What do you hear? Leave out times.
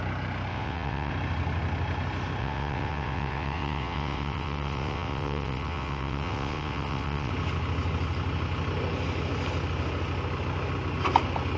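Kubota DC-70 combine harvester's diesel engine running steadily at idle while grain is bagged from its outlet.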